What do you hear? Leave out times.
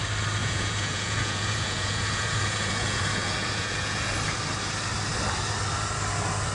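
John Deere 8100 tractor's six-cylinder diesel engine working under load with a steady low drone, pulling an eccentric disc harrow whose discs hiss and rattle through the soil.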